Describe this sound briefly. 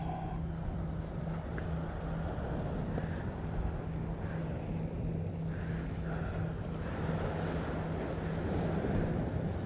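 Sea waves washing against shoreline rocks, with wind buffeting the microphone and a steady low hum underneath.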